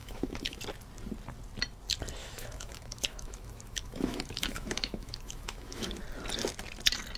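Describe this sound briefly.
Close-up eating sounds from sea snails in sauce: chewing and an irregular run of many small, sharp clicks as the shelled snails are handled and eaten.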